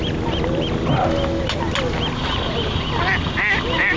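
Waterfowl calling on the water: a run of short, high, evenly repeated calls, with louder calls about three seconds in. Two sharp clicks come near the middle.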